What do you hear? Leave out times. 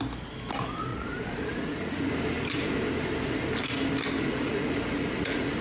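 Pressed-steel Tonka toy cement mixer being handled and turned over: a scattered run of sharp clicks and metallic clinks from its body, axles and wheels, over a steady low hum.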